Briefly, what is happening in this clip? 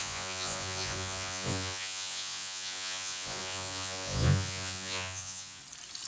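Cauliflower chapli kababs shallow-frying in hot oil in a pan.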